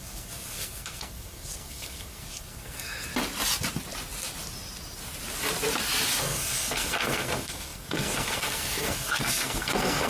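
Handling noise from a cardboard box and the faux-fur fursuit head inside it being lifted out: rustling and light knocks that come in scattered bouts from about two and a half seconds in, the loudest knocks in the last third.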